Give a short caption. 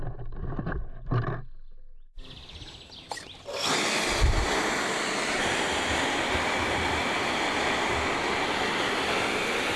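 The twin 3D-printed ducted fans of an RC airboat, driven by 2200 kV brushless motors, give a few short, muffled pulses.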